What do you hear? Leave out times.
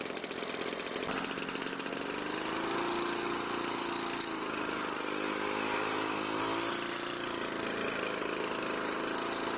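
Victa Commando lawnmower's two-stroke Powertorque engine running.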